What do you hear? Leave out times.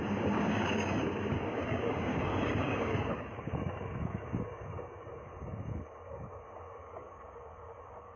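Loaded BOXN freight wagons rolling directly over the camera between the rails: steel wheels clattering on the track.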